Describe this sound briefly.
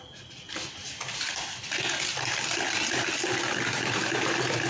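Wire whisk beating biscuit crumbs and milk in a plastic bowl.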